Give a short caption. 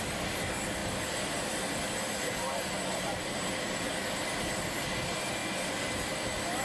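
Jet aircraft engines running, a loud steady rushing noise that holds at one level throughout.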